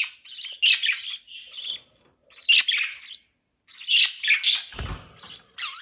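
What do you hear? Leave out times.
Budgerigars chirping and chattering in a continuous run of quick, high, short calls, with a few brief low knocks in between.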